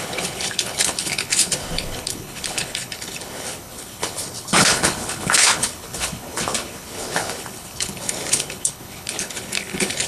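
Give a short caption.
Small clicks, taps and rustles of a die-cast mecha action figure's parts being handled and fitted, as a hand is pegged onto the wrist and adjusted. A few sharper clicks stand out among them.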